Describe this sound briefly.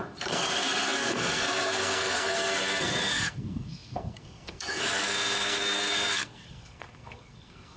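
Cordless drill driving long wood screws into 2x4 lumber in two runs.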